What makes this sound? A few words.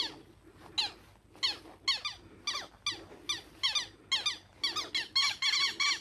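animal calls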